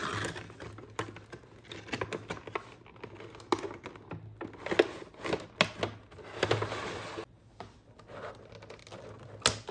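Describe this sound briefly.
Cardboard figure box handled and opened with scattered sharp taps and scrapes.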